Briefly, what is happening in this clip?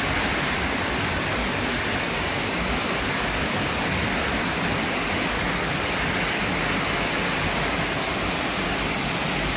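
Steady, even hiss of heavy typhoon rain falling outside.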